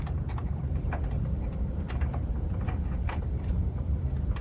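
Irregular light clicks and ticks, a few a second, over a steady low rumble.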